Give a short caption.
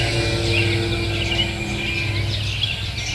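Model Cessna 182's motor and propeller humming as it flies off.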